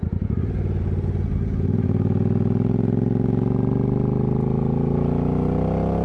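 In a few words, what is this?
motorcycle engine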